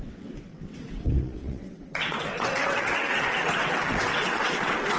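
Audience applauding, breaking out suddenly a little over one and a half seconds in and dying down near the end.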